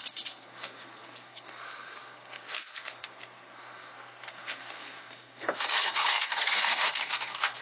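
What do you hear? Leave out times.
Drain rods with a plunger disc clattering, scraping and splashing in a drain chamber, working at a U-bend blocked with effluent and gravel.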